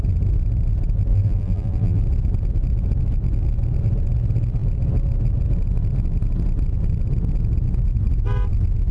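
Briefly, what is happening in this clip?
A car driving along a narrow asphalt road, heard from inside the cabin: a steady low rumble of engine and tyres.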